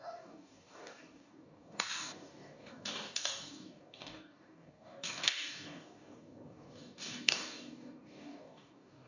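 Hard objects being handled and set down: about six sharp clacks and knocks a second or two apart, some in quick pairs.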